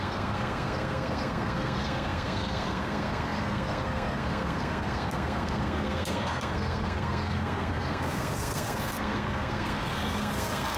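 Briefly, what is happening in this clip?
Steel knife blade scraping across a wet whetstone in short strokes.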